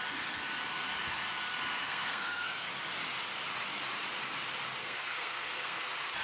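Angle grinder with a 120-grit flap disc running against the edge of a metal wheel rim, taking the sharp corners off: a steady hiss with a faint high whine that fades out early and comes back near the end.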